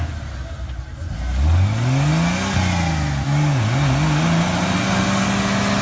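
Off-road 4x4's engine revving hard as it churns through deep mud with its wheels spinning. The revs climb about one and a half seconds in, dip and surge a couple of times, then hold high and steady.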